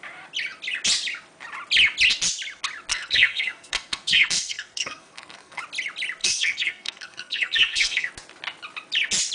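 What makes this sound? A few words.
budgerigar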